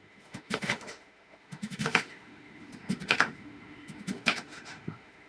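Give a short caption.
Kitchen knife chopping cabbage on a wooden cutting board.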